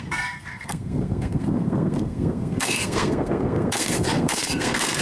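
A shotgun fired in a fast string of about six shots, unevenly spaced, with a gap of about two seconds after the second shot. The first shot is followed by a short ringing tone.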